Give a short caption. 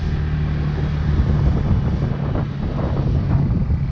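Motorcycle engine running under way at road speed, heard from the rider's on-board camera with wind and road noise. The engine note shifts up and down several times as the bike slows and picks up speed in traffic.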